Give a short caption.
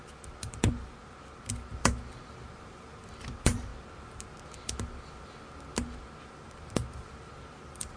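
Small plastic building bricks clicking and tapping as they are handled and pressed together: irregular sharp clicks.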